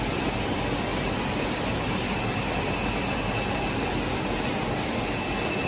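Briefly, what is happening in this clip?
Plastic zipper production machinery running steadily: a constant mechanical drone with faint steady high whines.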